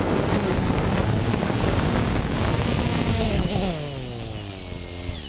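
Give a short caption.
DJI Phantom 2 quadcopter's electric motors and propellers buzzing close to the on-board camera, with wind on the microphone.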